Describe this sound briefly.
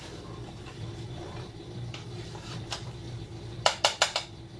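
Metal spoon knocking and scraping against a metal cooking pot while turning over cooked rice.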